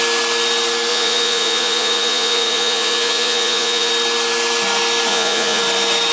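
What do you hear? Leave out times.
Router spindle of an Oliver 1013 CNC machine running at full speed while its bit mills a 3 mm deep slot in PVC lumber.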